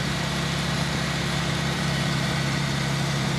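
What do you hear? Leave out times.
Farmall Cub tractor's small four-cylinder engine running steadily while plowing.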